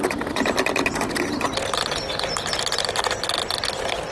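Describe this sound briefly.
Metal spatula and palette knife scraping across a hard smooth surface as powdered pigment is mixed into wet watercolor paint.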